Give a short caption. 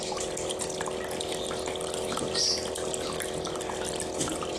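A toy bird-bath fountain running: a thin stream of water pours steadily from its spout into the plastic basin over the steady hum of its small pump. A sun conure bathing in the basin splashes now and then.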